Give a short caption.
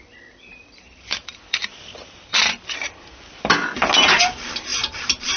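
Small hand tools and strips of laminated fibreglass-PCB and PVC sleeper material clicking and clinking on a workbench as they are handled.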